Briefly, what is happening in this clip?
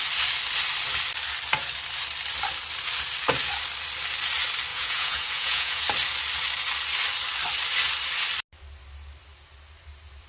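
Fried rice sizzling in a nonstick frying pan as it is stir-fried with a wooden spatula and a metal spoon, with scattered sharp clicks of the utensils against the pan.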